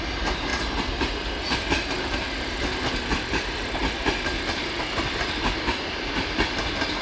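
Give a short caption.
TEP70 passenger diesel locomotive's 16-cylinder diesel engine running as it approaches and passes.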